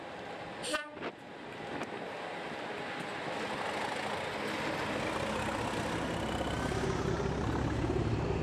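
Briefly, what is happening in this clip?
A pair of Class 37 diesel locomotives with English Electric V12 engines approaching and passing at speed under hard power, hauling a test train.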